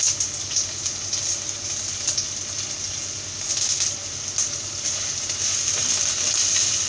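Sliced onion, ginger, garlic and dried red chillies sizzling in coconut oil in a clay pot, with scattered sharp crackles as curry leaves go into the hot oil. A wooden spatula stirs the pot near the end.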